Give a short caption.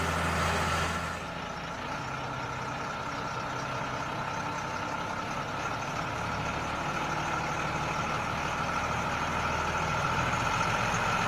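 Schlüter Eurotrac 1700 LS tractor's diesel engine running steadily as the tractor pulls a three-tine deep subsoiler through vineyard soil.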